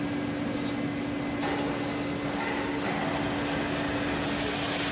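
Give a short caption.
Light metallic knocks and handling noises from hands working parts inside a lathe's coolant collector housing, a few scattered taps, over a steady machine hum and shop noise.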